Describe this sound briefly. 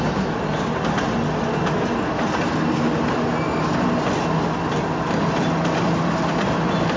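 Union Pacific freight train rolling slowly past: steel wheels clattering over the rail joints.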